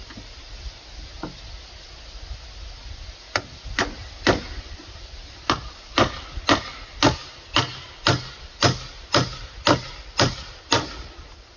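Hammer driving a nail into a rough-sawn wooden board: three blows about three and a half seconds in, then a steady run of about a dozen strikes, two a second.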